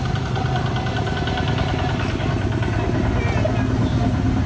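A motor engine running steadily out of sight, a low continuous rumble.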